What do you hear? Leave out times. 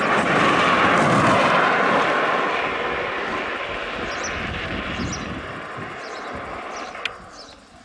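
A gravity kart with no engine rolls past on the asphalt.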